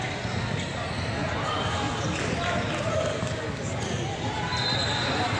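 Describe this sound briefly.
Basketball game in a large gym: a ball bouncing on the hardwood floor as it is dribbled, sneakers squeaking briefly, and indistinct shouts from players and spectators, all echoing in the hall.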